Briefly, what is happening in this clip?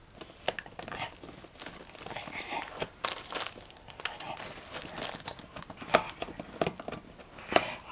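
A terrier chewing a crunchy chew bone and tearing at its crinkly wrapper: scattered sharp crunches and snaps.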